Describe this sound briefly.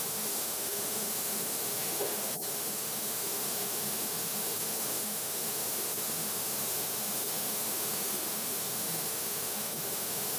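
Paint spray gun on a painting robot's arm hissing steadily as it sprays in a paint booth, over a faint steady hum.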